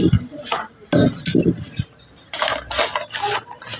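Wooden pestle pounding garlic in a stone mortar: three sharp thuds in the first second and a half, then quieter, scattered crushing strokes.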